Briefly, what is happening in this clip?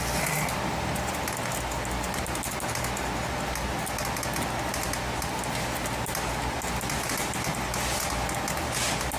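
Small, irregular scratching and ticking as a pointed metal tool scrapes and picks across the solder side of a circuit board.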